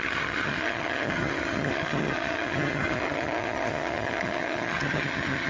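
Honda XR125's single-cylinder four-stroke engine running at a steady cruise, its note changing about four and a half seconds in, with wind buffeting the microphone.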